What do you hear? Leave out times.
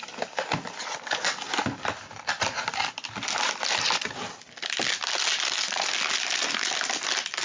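A small cardboard blind box being opened, with scattered clicks and scrapes of the flaps.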